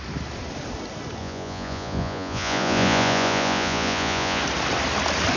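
Small waves breaking and washing up on the shore. The surf gets suddenly louder a little over two seconds in as a wave breaks close by, over a low wind rumble on the microphone.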